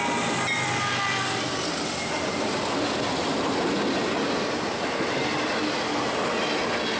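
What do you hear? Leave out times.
Diesel-hauled freight train, led by a GE ES40DC and an EMD SD40-3, approaching at speed, the locomotives' engine rumble growing steadily louder.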